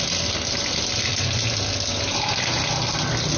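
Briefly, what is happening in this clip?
Outdoor tap running in a steady stream onto wet concrete.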